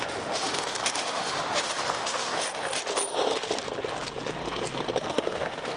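Footsteps crunching on loose gravel: a dense, irregular run of small clicks and crackles.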